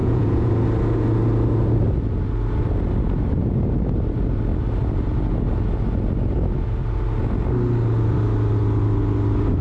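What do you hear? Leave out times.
Rotax aircraft engine running steadily.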